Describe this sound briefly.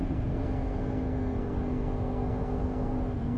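2022 Yamaha R1's crossplane inline-four running through an SC-Project exhaust under way.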